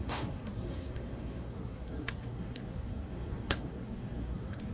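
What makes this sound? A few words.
pliers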